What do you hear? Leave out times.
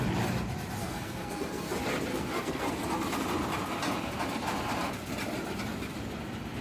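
Freight train cars rolling past close by: steady rumble and clatter of steel wheels on the rails.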